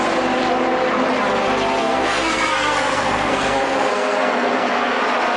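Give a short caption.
Open-wheel racing cars running at speed on the circuit, their engines one over another, the pitch dropping as cars go by.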